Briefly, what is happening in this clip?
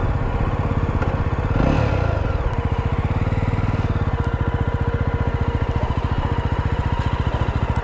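Motorcycle engine running while riding.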